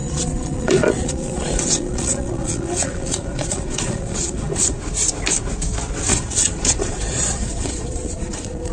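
Sheet of paper being handled and folded, rustling and crinkling in short crisp bursts, with one sharp knock about half a second in.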